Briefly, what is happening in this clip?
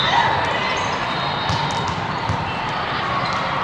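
Volleyballs being hit and bouncing on the court, heard as scattered, irregular thuds over the steady background chatter of a large tournament hall.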